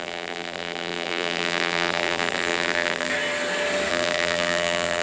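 Small two-stroke moped engine running, typical of a Simson Schwalbe, growing louder from about one and a half seconds in, with a steady whining tone in the second half.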